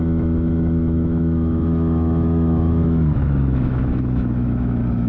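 Small Hangkai 6 outboard motor running at high throttle, driving an inflatable boat at about 25 km/h. The engine note is steady, then drops to a lower, rougher pitch about two and a half seconds in as the throttle is eased.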